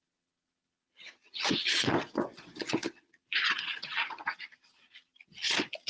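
Pages of a picture book being turned and handled: a few quick bursts of paper rustling and one longer papery slide, starting about one and a half seconds in.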